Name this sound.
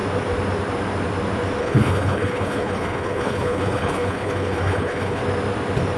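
tarot cards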